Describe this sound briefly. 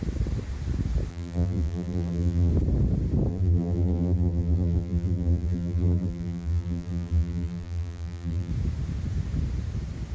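Wind buffeting the microphone: a loud, gusting low rumble that rises and falls without a break.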